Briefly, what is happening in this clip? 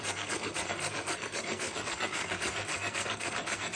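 Plastic food chopper running.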